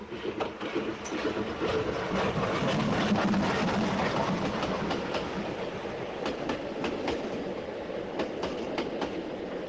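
Steam-hauled passenger train passing close by: the steam locomotive's running sound builds to its loudest about two and a half to three and a half seconds in. Then the wheels of the old-style passenger coaches click over the rail joints in quick pairs and groups as the cars roll past.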